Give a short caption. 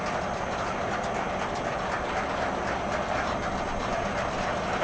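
HySecurity SlideDriver 50VF slide-gate operator gives a quick run of about a dozen high warning beeps.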